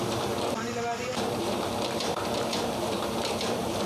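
Small two-colour offset printing press running with a steady mechanical noise and a few light clicks in the second half, as the dampening water is run in before inking.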